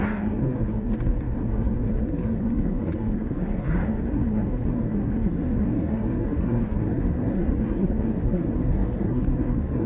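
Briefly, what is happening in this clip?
A car driving steadily along an open road, heard from inside: a constant low rumble of engine and tyres. Three short whooshes come through.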